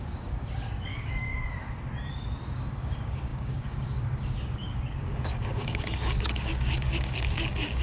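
Small birds chirping over a steady low outdoor rumble. From about five seconds in, a rapid run of sharp clicks as a Shimano Calcutta Conquest baitcasting reel is handled and reeled.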